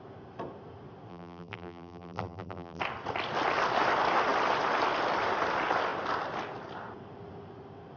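Audience applause: a few single sharp claps, then clapping that swells about two and a half seconds in, holds for a few seconds and dies away.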